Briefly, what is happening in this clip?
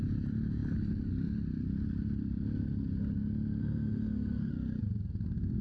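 ATV and side-by-side engines running as the machines churn through a deep mud hole, with some clatter.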